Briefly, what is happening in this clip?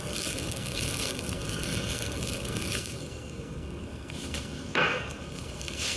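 Plastic cling film crinkling as it is gathered up and twisted closed around a raw egg.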